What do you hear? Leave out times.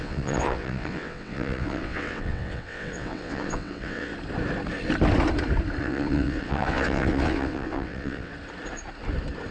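Mountain bike ridden along a rough trail: continuous rolling and rushing noise from the tyres and air, broken by frequent rattles and knocks as the bike goes over bumps.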